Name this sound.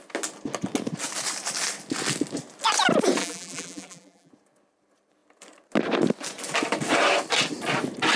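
whipped cream can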